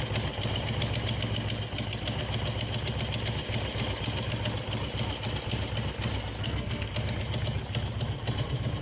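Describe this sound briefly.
2002 Harley-Davidson Electra Glide's air-cooled V-twin engine idling steadily.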